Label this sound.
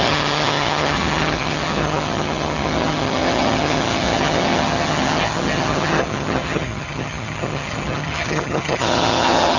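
tractor engine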